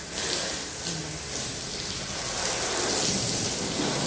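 Water spraying from a garden hose onto a car and wet pavement, a steady hiss.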